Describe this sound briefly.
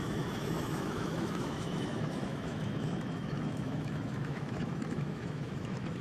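Hornby OO-gauge model train running past close by: a steady rumble of wheels on the track and the motor.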